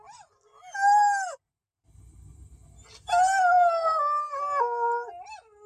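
Black and tan coonhound howling: a short howl about half a second in, then a longer howl that steps down in pitch as it goes.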